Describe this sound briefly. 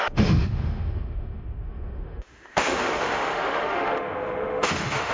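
2S4 Tyulpan 240 mm self-propelled mortars firing: a series of heavy blasts, each trailing off into long rumbling, broken off abruptly between shots.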